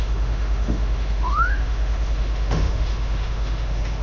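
Steady low mechanical hum, with a short rising squeak about one and a half seconds in and a light knock near three seconds.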